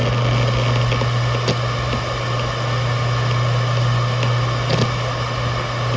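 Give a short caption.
Maxtor DiamondMax 17 160GB 7200 RPM hard drive spinning with a steady low hum and buzz, which the owner calls normal for these models. A few faint ticks come through now and then.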